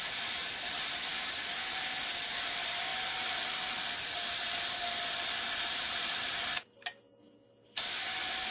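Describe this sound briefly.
Cordless drill running at a steady speed with an abrasive disc in its chuck, a gage block held against the spinning disc: a steady grinding hiss over a thin motor whine.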